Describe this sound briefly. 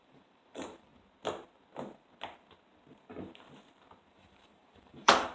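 Slime being pressed and kneaded on a wooden tabletop.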